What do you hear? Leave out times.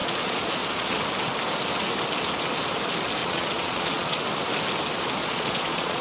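Steady rain falling onto wet ground: an even, constant hiss with fine drop ticks.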